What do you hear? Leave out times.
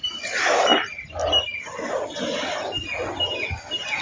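Water buffaloes swimming in a tank, blowing and snorting breath through their nostrils in repeated short gusts, with water lapping.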